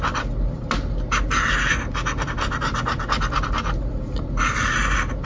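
A large metal coin scratching the coating off a paper scratch-off lottery ticket in rapid strokes, with short pauses about half a second in and again past the middle. There is a single sharp click about half a second in.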